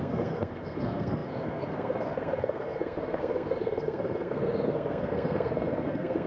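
Several helicopters flying past in formation: a steady, rapid beat of rotor blades and engines that grows slightly louder toward the end.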